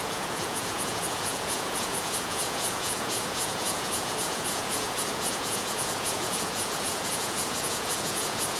秀姑橋, Rueisuei Township - Cicadas and streams
Cicadas sound, The sound of streams
Zoom H2n MS+XY
Rueisuei Township, Hualien County, Taiwan, 9 October 2014